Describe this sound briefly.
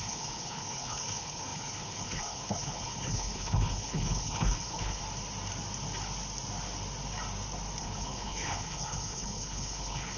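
Minced garlic frying in melted butter in a nonstick pan: a steady sizzle with many small pops as the garlic browns.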